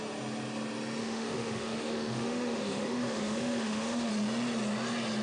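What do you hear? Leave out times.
John Deere Pro Stock pulling tractor's turbo diesel engine at full throttle under load during a pull. Its pitch climbs as it launches.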